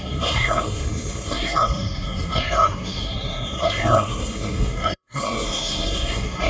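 Domestic cat meowing over and over, short calls that rise and fall in pitch, one or two a second.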